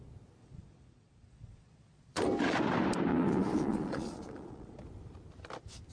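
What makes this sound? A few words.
rifle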